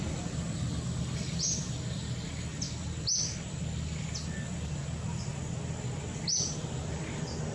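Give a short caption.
Birds chirping: about a dozen short, high calls at irregular intervals over a faint steady hiss and a thin, steady high tone.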